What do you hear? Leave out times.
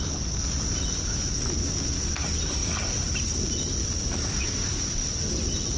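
Steady high-pitched insect trill over a low rumble.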